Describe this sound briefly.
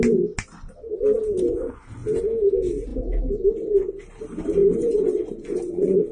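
Valenciano antiguo pigeons cooing over and over in rolling, wavering calls.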